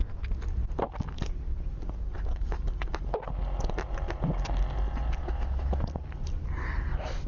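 Close-miked eating sounds: a metal spoon scooping whipped cream from a paper cupcake liner, with wet mouth clicks and smacking as the cream is eaten. A steady low hum runs underneath.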